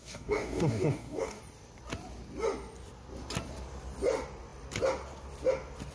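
A dog barking, short single barks repeated every second or so, over the soft taps and crinkles of plastic-bagged comic books being flipped through by hand.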